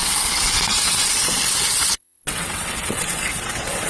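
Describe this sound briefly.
Campfire burning with a steady hiss and scattered crackles and pops.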